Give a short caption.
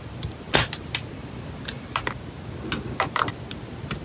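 Stainless steel cuticle nippers snipping at nails to clip rhinestones, charms and old gel off extended nails. Irregular sharp clicks and snaps, a few noticeably louder than the rest.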